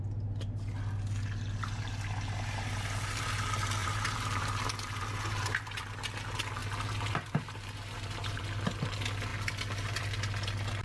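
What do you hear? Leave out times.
Eggs frying in hot oil in a nonstick pan, sizzling.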